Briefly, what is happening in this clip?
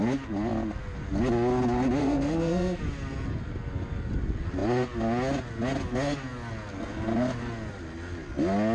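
Dirt bike engine revving up and dropping back again and again as the throttle is worked.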